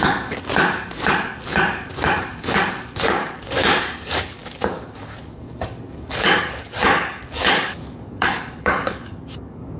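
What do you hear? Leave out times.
A wooden spoon stirs sauce in a glass bowl with a few light clicks.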